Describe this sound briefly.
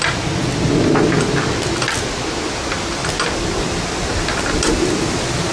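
Scattered sharp clicks and taps of hand tools and metal parts at a concrete mixer's drum axle and bearing housing, about five or six at irregular intervals.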